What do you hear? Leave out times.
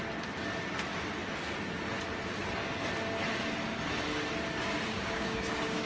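Fully automatic horizontal hydraulic baling press running: a steady mechanical noise with a few held humming tones from its hydraulic power unit and motors.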